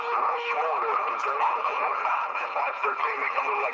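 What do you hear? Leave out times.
People talking with their voices overlapping, too jumbled to make out words. The sound is loud and thin, with no bass, like speech heard through a radio or phone speaker.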